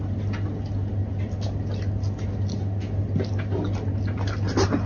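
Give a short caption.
People biting into and chewing slices of watermelon, many short chewing sounds scattered throughout, over a steady low hum.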